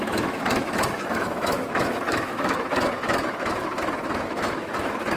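Mahindra 575 DI tractor's four-cylinder diesel engine running, with a steady rhythmic clatter.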